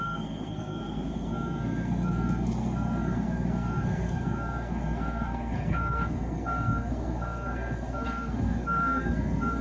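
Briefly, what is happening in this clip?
Semi-trailer truck reversing: its reverse alarm beeps in a steady, regular on-off pattern over the rumble of the diesel engine.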